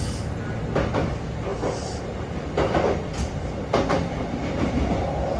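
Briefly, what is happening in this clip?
Inside a Kintetsu 6400-series electric train moving slowly out of a station, a low steady running rumble.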